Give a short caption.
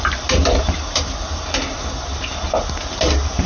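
Scattered light clicks and taps of a spoon against a stainless steel pot as zucchini are moved about in hot water, at irregular intervals.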